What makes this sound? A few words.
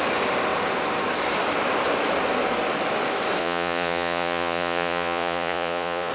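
ambient noise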